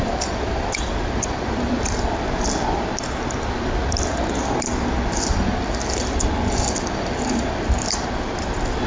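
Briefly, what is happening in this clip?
Fingers mixing and mashing rice with curry on a plate: soft wet squishing with many small, irregular crackles and clicks.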